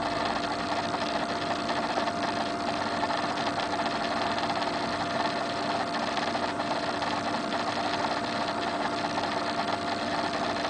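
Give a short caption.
Steady mechanical whirring hum of a small motor, with a few steady tones in it, unchanging throughout.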